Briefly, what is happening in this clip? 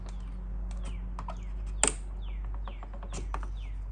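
Plastic clips and housing of a BMW E36 M3 instrument cluster clicking and creaking in scattered small clicks as gloved hands work them loose, ending in a run of louder snaps.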